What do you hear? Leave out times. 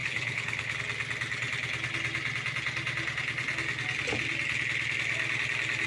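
Homemade Stirling engine running steadily, its flywheel spinning fast, with a rapid, even mechanical ticking and a steady hiss.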